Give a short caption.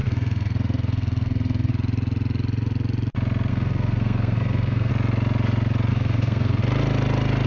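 2021 Kawasaki Brute Force 300 ATV's single-cylinder four-stroke engine running, first with an even putter of firing pulses.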